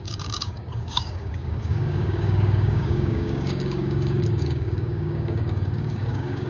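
A puffed prawn-flavoured snack stick bitten with a few crisp crunches in the first second or so, then chewed quietly as it melts in the mouth. A low steady hum runs underneath from about two seconds in.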